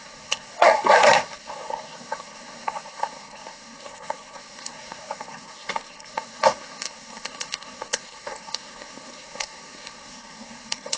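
Small clicks and scrapes of wire ends and a small screwdriver working the screws of a plastic screw terminal block on a circuit board. About a second in there is a louder short clatter of knocks.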